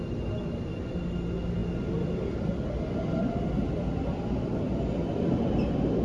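MBTA Orange Line subway train (new CRRC-built cars) in an underground station, standing and then pulling out, its rumble of motors and wheels growing louder near the end.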